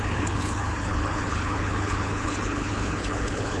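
Car engine idling: a steady low hum with a faint, even drone over it.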